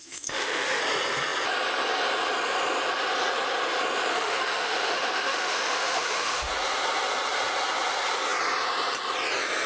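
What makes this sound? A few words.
gas torch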